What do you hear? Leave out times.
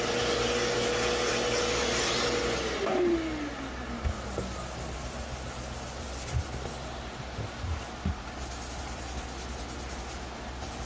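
Fine sanding sponge rubbed by hand over a plastic helmet shell in steady scuffing strokes.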